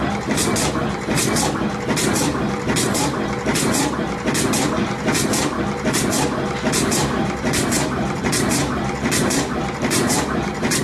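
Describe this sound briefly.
Automatic single-head wire twisting and terminal crimping machine running through its cycle.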